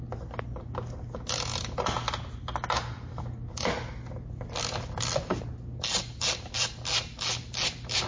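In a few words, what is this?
ratchet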